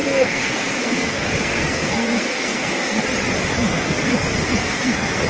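Chickens clucking in short, low, separate calls that come irregularly, over a steady rushing hiss.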